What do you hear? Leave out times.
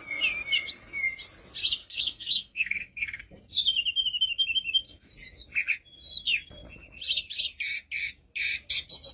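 Hill blue flycatcher (tledekan gunung) singing without pause: a fast, varied stream of clear whistled notes and quick rising and falling glides.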